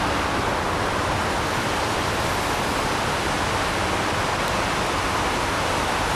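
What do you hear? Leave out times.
A steady, even rushing hiss with no distinct clicks, creaks or other events.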